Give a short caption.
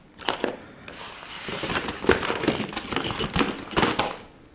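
Cardboard and plastic packaging being handled while a headset is pulled from its box: irregular rustling with short clicks and scrapes.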